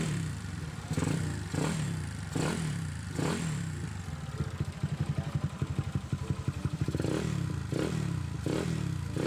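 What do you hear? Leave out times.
A freshly rebuilt Yamaha Mio scooter engine, built up to 180cc, running with the throttle blipped again and again: quick revs that rise and fall back, in clusters, between stretches of steady running.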